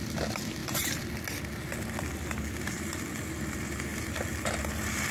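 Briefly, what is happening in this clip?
Tomatoes sizzling in a pan over a wood fire, with scattered sharp pops and crackles.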